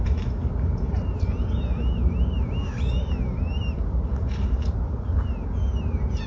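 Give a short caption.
Birds calling with whistled, chirping notes.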